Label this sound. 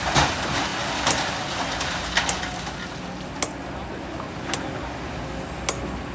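excavator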